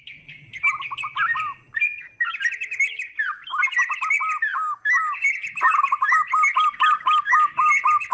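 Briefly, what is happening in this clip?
Yellow-vented bulbuls (trucukan) and zebra doves (perkutut) calling together in a dense, unbroken chorus: bubbly chattering phrases mixed with quick runs of repeated lower notes.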